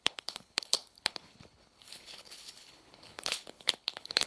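Bubble wrap being twisted between the hands, popping in quick irregular runs of sharp pops: one cluster in the first second and a half, another from about three and a half seconds in.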